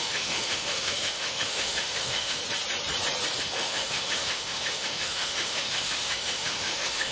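Bottle-handling machine on a production line running: a steady mechanical whir and hiss with a fast, fine rattle.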